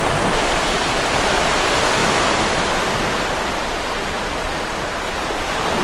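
Steady, even background noise of distant city ambience, a hiss-like wash with no distinct events standing out.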